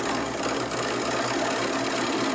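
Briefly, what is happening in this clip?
Wood lathe running while a gouge cuts a spinning wooden handle: a steady rasping cut over the hum of the lathe motor.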